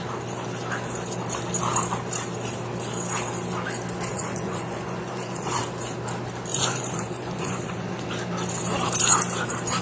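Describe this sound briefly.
A husky and a black-and-tan Rottweiler–Doberman mix play-wrestling, the dogs making short noises scattered throughout, over a steady low hum.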